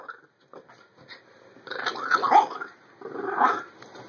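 Two small dogs play-fighting, growling and snarling at each other, with two loud bouts of growling in the second half.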